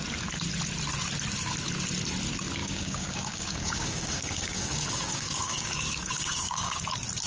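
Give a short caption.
A stream of water pouring steadily over a hand-held plastic toy airplane, splashing and trickling off it onto a plastic sheet below.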